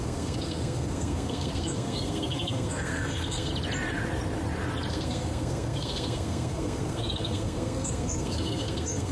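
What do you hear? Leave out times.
Small songbirds calling.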